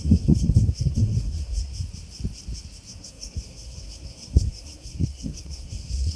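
Insects chirring steadily in a fast, evenly pulsing trill. Low thumps and rumbles sound over it, loudest in the first second or so and again about four and a half seconds in.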